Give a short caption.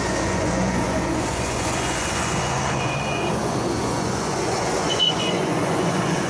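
Military convoy of army trucks and armoured vehicles driving past on a city street: steady engine rumble and tyre noise on wet road.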